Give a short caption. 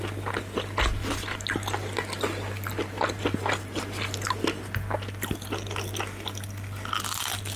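Close-miked biting and chewing of crispy pan-fried vegetable dumplings: a steady run of small crunches and mouth clicks.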